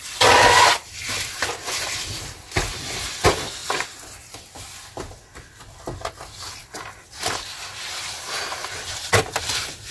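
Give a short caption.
A series of rough scraping strokes.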